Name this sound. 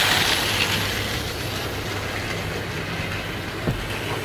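toy train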